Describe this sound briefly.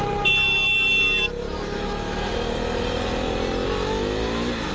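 KTM RC390's single-cylinder engine running under way in traffic, its pitch rising and falling with the throttle, over heavy wind rush.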